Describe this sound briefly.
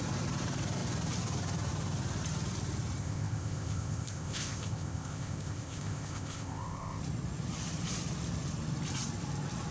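Steady low rumble of background noise.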